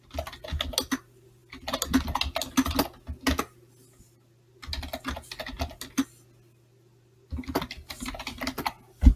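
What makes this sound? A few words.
keyboard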